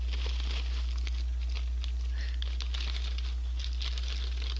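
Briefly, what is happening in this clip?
Plastic snack bag of Orion Gorae-bap crackers crinkling and rustling as it is handled and crackers are shaken out into a hand: scattered small crackles throughout, over a steady low hum.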